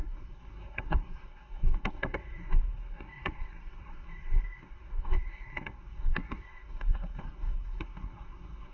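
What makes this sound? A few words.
footsteps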